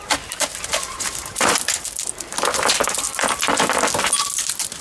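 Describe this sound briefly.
Ice being cracked and broken off a frozen motorbike's frame: a run of sharp cracks and crunches.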